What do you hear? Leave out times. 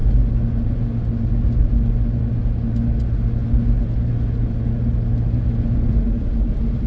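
Car driving on a wet road, heard inside the cabin: a steady low rumble of engine and tyres.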